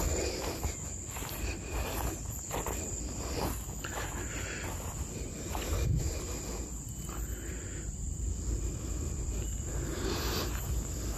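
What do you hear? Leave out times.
Insects chirring in a steady high-pitched drone, with scattered rustling and a few dull thumps.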